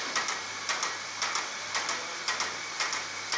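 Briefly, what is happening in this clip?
Printing press running.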